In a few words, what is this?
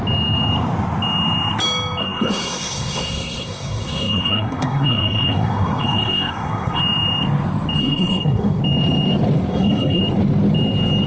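level crossing bell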